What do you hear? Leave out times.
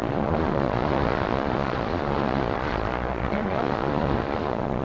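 Steady rushing noise of wind on a moving microphone and a dog sled running over snow behind a harnessed team.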